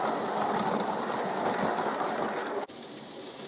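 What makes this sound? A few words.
model train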